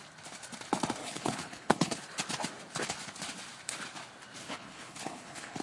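Hoofbeats of horses trotting and cantering loose on dirt ground, a quick irregular run of hoof strikes.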